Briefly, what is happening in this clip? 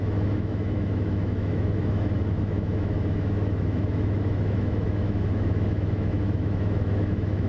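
The Tecnam P92 Echo Super's Rotax 912 four-cylinder engine and propeller running steadily in flight, heard from inside the cockpit as a constant low drone.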